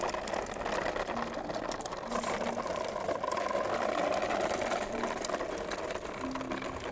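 A plastic toy truck and trailer rolling over rough concrete, the hard plastic wheels and body giving a steady rattling rumble.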